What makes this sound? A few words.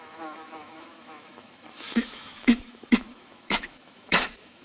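insect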